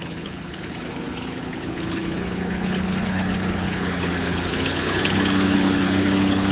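An engine running steadily, revving up and growing louder in the middle, then settling back.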